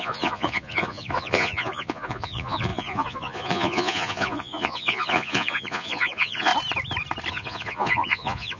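Young Basilan chickens peeping and clucking as they eat, with many quick falling chirps, mixed with a steady patter of clicks from beaks pecking dry feed out of a plastic tray.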